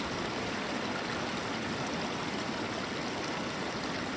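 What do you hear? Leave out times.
Steady rushing of running water.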